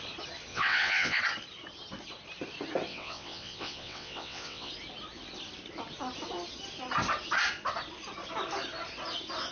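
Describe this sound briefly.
Chickens clucking.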